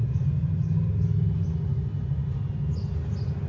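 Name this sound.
footsteps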